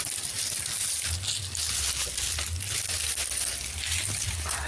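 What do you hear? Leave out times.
Close rustling and crackling, with many small sharp clicks over a steady low rumble.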